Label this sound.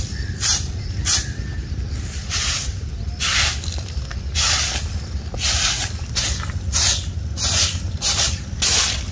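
broom sweeping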